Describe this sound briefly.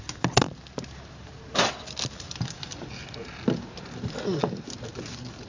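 Scattered clicks, knocks and sharp taps of hands working on a PVC window sash's hinge fittings.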